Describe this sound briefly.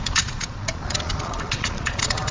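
Click-type torque wrench ratcheting on the upper intake manifold bolts of a GM 3.5-litre V6: a run of sharp, irregular ticks from the pawl as the bolts are brought to 25 foot-pounds.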